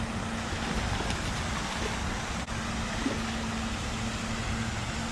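Steady outdoor background noise with a faint low hum, and no distinct event standing out.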